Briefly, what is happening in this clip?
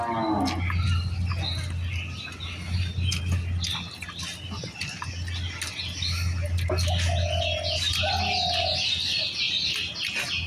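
Outdoor village ambience: birds calling and chirping.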